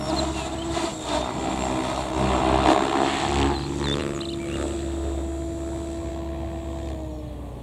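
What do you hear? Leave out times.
An engine drone passes.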